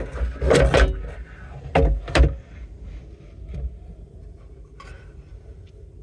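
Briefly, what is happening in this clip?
A run of knocks, bumps and rattles from someone moving about and handling things in an Amtrak sleeper roomette, over a low steady rumble.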